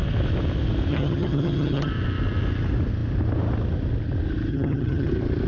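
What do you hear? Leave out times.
Yamaha Serow 250's air-cooled single-cylinder engine running through an FMF PowerCore 4 slip-on exhaust, heard from the rider's seat while cruising at a steady speed.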